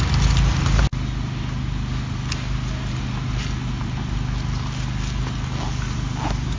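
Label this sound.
outdoor ambience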